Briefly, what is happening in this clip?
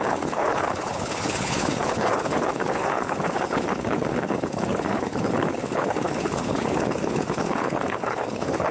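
Motorboat engine running steadily under way, mixed with wind on the microphone and water rushing past the hull.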